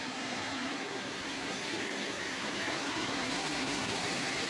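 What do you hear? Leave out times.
Small Mediterranean waves breaking and washing up a sandy beach.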